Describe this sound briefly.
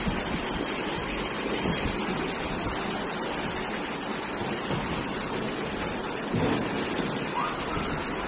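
Floodwater rushing fast down a street as a steady torrent, with a few brief gusts of wind on the microphone.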